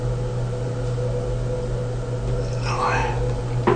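A steady low hum, with a soft whisper-like breath about three seconds in and a sharp click just before the end.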